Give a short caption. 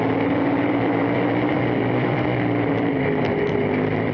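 Dirt-track stock car's engine heard from inside the cockpit at racing speed, its pitch falling off and climbing back again and again as the throttle is lifted and reopened.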